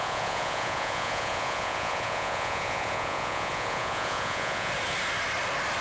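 Jet aircraft engines running, a loud, steady rushing noise with no change in pitch.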